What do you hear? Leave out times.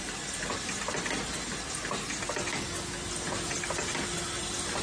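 Full-automatic induction brazing machine for saw-blade teeth running: a steady hissing noise with frequent irregular clicks and clacks from its mechanism.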